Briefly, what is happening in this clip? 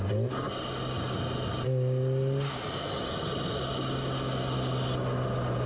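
Audi S3's turbocharged 2.0-litre four-cylinder heard at its APR carbon fiber open intake, idling steadily.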